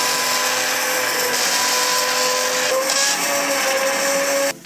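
Hand blender running steadily in a pot, puréeing cooked pumpkin and carrot soup. Its motor whine rises slightly in pitch partway through, and it switches off abruptly about four and a half seconds in.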